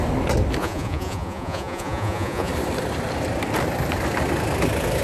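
Street traffic noise, a steady rumble from passing vehicles, with a sharp knock of the handheld phone being jostled less than half a second in.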